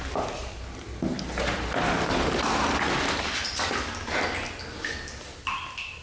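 Footsteps of sneakers on a gritty concrete floor: a handful of uneven steps with scuffing and crunching of grit underfoot, the loudest scraping in the middle.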